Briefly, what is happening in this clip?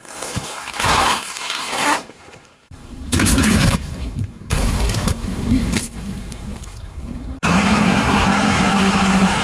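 Car tyre rolling slowly over objects on pavement and crushing them, in a string of short takes: crunching and crackling with sharp cracks.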